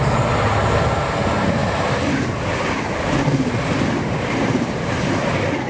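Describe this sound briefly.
Passenger train running past close by with a steady low rumble.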